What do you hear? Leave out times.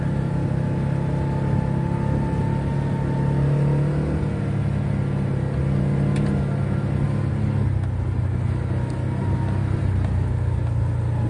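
Side-by-side UTV engine running steadily while driving, its pitch rising and falling slightly.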